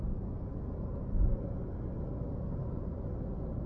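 Steady road and tyre noise with engine rumble, heard inside a moving car's cabin, with a brief low thump about one and a half seconds in.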